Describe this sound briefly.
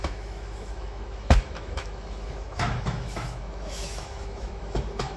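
Handling noises while working at a wall.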